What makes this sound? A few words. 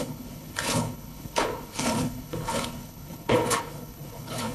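spatula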